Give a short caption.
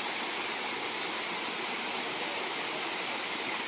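Waterfall spilling in thin streams down sloping rock slabs: a steady rush of falling water.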